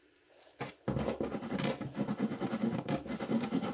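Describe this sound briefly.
Small stiff brush scrubbing carbon deposits off an engine valve in quick, irregular scratchy strokes.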